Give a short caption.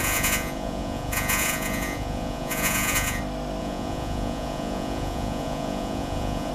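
Bench grinder motor running steadily.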